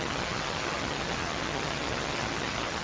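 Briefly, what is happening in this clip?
Loud, steady static hiss from analog satellite TV audio with no signal on the channel.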